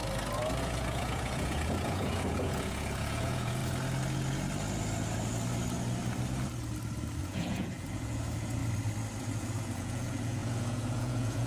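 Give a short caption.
A vehicle engine idling, a steady low hum that shifts in pitch a few times.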